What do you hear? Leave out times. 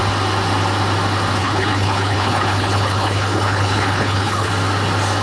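Bush WMNB712EW washing machine starting its first rinse: a few clicks.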